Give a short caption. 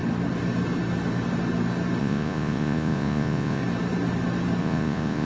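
Steady low background hum with a faint hiss, unchanging throughout: electrical or appliance room noise.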